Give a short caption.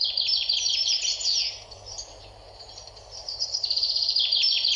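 Songbirds singing.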